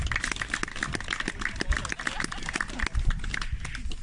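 A small group of people clapping: many irregular, overlapping hand claps that thin out near the end.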